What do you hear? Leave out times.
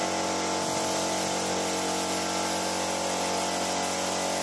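Spray gun hissing as it sprays melamine wood polish, fed by an air compressor running steadily with a constant motor hum.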